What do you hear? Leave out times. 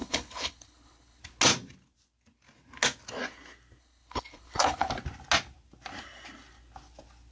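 Plastic front cover of a small electric fan being worked back onto the fan: a series of separate plastic knocks and clicks.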